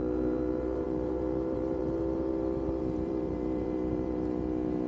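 Kawasaki Ninja 400's parallel-twin engine pulling at steady cruising revs while riding on the open road, with wind rumble on the bike-mounted microphone.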